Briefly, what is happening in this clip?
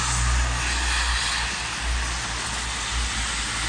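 Steady rain hissing during a thunderstorm, over a low rumble that swells and fades several times.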